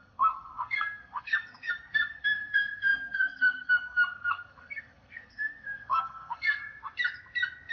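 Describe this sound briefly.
Red-legged seriema calling.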